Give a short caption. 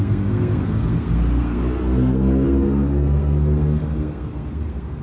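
Street traffic: car engines running at low speed close by.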